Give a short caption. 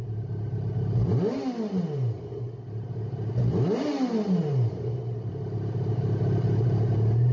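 Yamaha XJ6 Diversion's 600 cc inline-four running through its stock exhaust.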